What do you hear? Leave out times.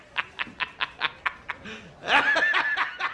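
A man laughing hard: a high, wheezing squeal.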